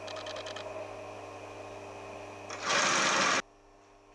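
Old Singer sewing machine stitching a shoe upper: its motor hums steadily with a quick run of needle ticks, then a loud burst of fast stitching about three seconds in, after which the machine stops.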